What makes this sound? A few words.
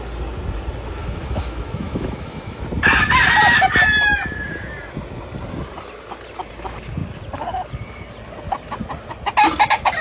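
rooster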